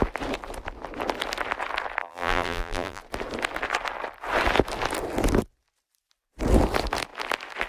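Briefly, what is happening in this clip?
Plastic bubble wrap crinkled, rubbed and crumpled by hand close to the microphone, making dense, irregular crackling.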